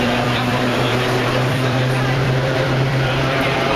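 Vintage New York City subway car running: a steady rumble with a low hum that rises slightly in pitch.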